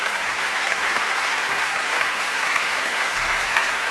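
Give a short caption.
Concert audience applauding steadily.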